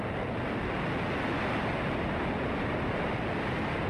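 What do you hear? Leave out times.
Loud, steady rush of air buffeting the microphone in freefall during a wingsuit or skydive flight. It shifts in tone now and then as the airflow changes.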